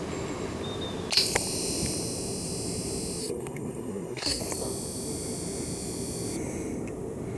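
Handheld camera handling noise: a steady low rumble with a few faint clicks. Two spells of high hiss, each about two seconds long, start with a click and cut off suddenly.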